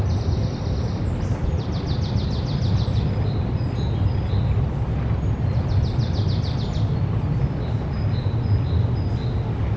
erkrath, neandertal, starfighter überflug
morgens im frühjahr 2007, starfighter übungsflug über dem tal, viel wind, im hintergrund arbeitsgeräusche aus wald und ferne kindergruppe
soundmap nrw:
social ambiences/ listen to the people - in & outdoor nearfield recordings
neanderthal